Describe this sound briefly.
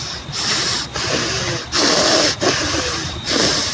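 A person breathing heavily close to the microphone, several noisy breaths with pauses between them.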